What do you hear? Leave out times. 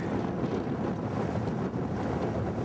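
Steady wind noise buffeting a camcorder microphone.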